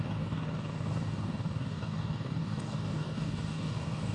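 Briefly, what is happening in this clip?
Eurocopter EC145 (BK117 C-2) helicopter running on the ground with its rotors turning: its twin turboshaft engines and rotors make a steady, loud sound with a strong low hum.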